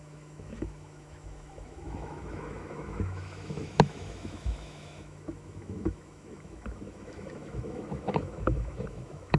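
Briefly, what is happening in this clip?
Underwater scuba recording.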